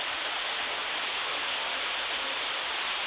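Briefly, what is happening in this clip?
A loud, steady hiss with no pitch or rhythm, cutting in and out abruptly.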